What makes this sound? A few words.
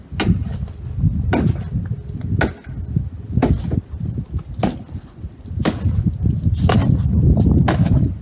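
knife strikes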